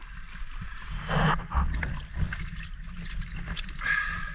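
Wind rumbling on a head-mounted action camera's microphone over water lapping against an inflatable boat's tube, with scattered small knocks and a louder swish about one and a half seconds in.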